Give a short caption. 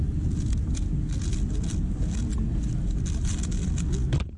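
Quick, irregular plastic clicking of a 3x3 speedcube's layers being turned, over a steady low rumble of hall noise.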